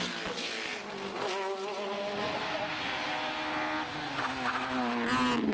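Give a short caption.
Hillclimb race car engines at full throttle, the pitch climbing through the revs and dropping sharply at each gearshift.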